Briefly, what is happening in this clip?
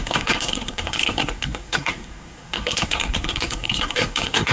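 Continuous typing on a JetStorm mechanical keyboard with lubed Aqua Zilent silent tactile 67 g switches, an aluminium plate and GMK keycaps: a dense run of rapid keystroke clicks, broken by a few brief pauses.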